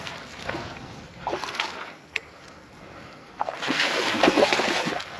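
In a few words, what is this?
fish splashing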